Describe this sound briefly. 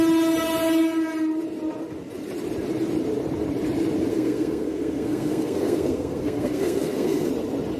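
KRL JR 205 electric commuter train running close past, its wheels clacking steadily over the rail joints.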